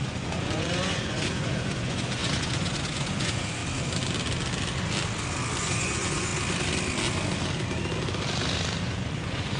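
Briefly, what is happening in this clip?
Dirt bike and ATV engines revving among a crowd of riders, over a steady low rumble of idling vehicle engines.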